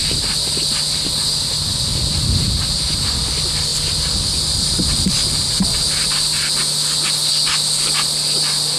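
A pony cantering on grass turf, its hoofbeats thudding irregularly, with three heavier thuds about five to six seconds in, over a steady high insect drone.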